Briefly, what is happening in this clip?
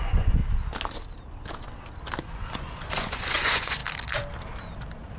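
Footsteps crunching on gravel and a few sharp metal clicks as a boat trailer's coupler latch is handled.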